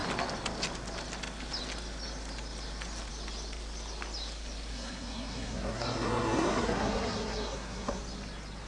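Birds chirping, short high falling chirps about once a second, over a low steady outdoor hum. A low rumble swells and fades about five and a half to six and a half seconds in.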